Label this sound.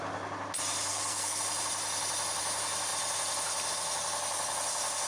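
vacuum pump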